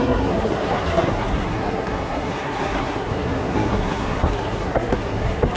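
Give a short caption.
Sea water washing and surging against a rocky shore in a steady rush.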